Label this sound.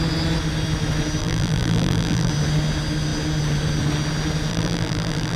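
drone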